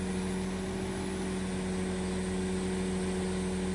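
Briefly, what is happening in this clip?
Crane engine running steadily while it holds a suspended load, a constant engine hum with a low rumble.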